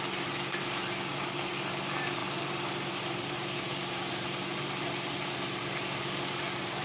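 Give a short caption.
Sardines in tomato sauce with jackfruit simmering in a pan with added water, a steady sizzling bubble with a few small pops along the way.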